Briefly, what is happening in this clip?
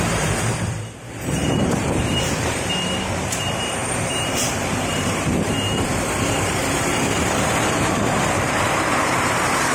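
Diesel buses and a truck passing on a street: a bus engine running as it pulls past.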